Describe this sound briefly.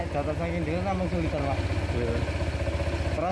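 Honda PCX 160's single-cylinder scooter engine idling steadily.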